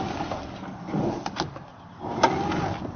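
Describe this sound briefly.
Saturn Vue electric power-steering motor whirring in uneven spurts as the steering wheel is turned with one finger, with a few sharp clicks in between.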